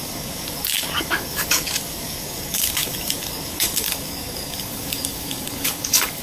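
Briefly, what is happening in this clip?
Cooked crab shell cracking and snapping as it is pulled apart by hand and bitten, with sucking at the meat.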